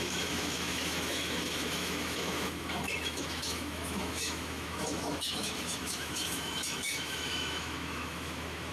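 Steady rush of a gas wok burner on a commercial wok range, with a utensil clinking against the metal wok several times in the middle.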